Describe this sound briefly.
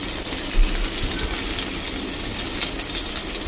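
Chicken and green-pea shami kebab patties shallow-frying in a little oil in a nonstick pan, with a steady sizzle and occasional light ticks as they are turned over with a silicone spatula.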